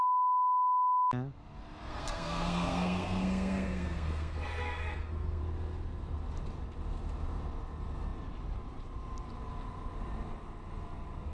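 A steady censor bleep for about a second and a half, then a scooter riding along: engine running and wind rushing over the camera, with a short high tone about four and a half seconds in.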